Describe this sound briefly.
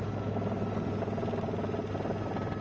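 Helicopter in flight: a steady, loud drone with a fast rotor beat and a constant whine.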